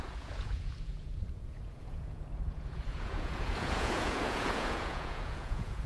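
Small waves washing up onto a sandy beach, one wash swelling about halfway through and draining back, with wind rumbling on the microphone.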